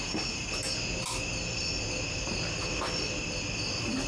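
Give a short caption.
Steady high-pitched chirring of insects, with scattered light clicks and taps as small metal votive cups are handled and set on a wooden board.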